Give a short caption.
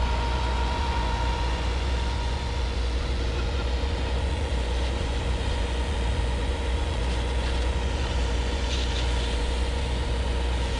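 An engine running steadily with a deep hum, under the hiss of a high-pressure hose jet spraying water.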